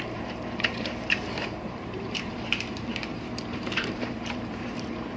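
Close-miked mukbang eating sounds: chewing and wet lip smacks from biting into braised pork hock (pata tim), in many small irregular clicks over a faint steady hum.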